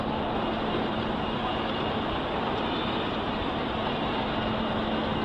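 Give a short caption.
Steady city street noise: a constant wash of traffic and passing public transport, with a faint steady hum underneath.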